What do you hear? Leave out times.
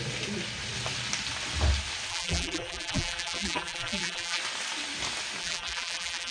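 Pork chops frying in hot oil in a pan, a steady sizzle, alongside a pan of sliced potatoes and bacon frying. A few sharp clicks come as the chops are laid in with a fork.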